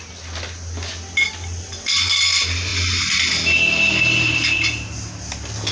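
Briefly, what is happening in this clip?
Carbon steel wardrobe tubes clinking and knocking together as they are handled and gathered into a bundle on a hard tiled floor.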